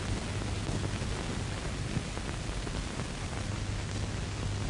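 Steady hiss and low hum of an old film soundtrack, with a couple of faint clicks.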